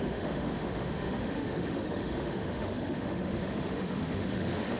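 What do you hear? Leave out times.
Freight cars of a mixed manifest train rolling past at close range: steel wheels running on the rails in a loud, steady rush of noise.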